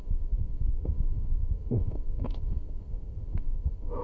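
Low, irregular throbbing rumble of a handheld microphone being moved about, with a few faint clicks and a dull thud about halfway.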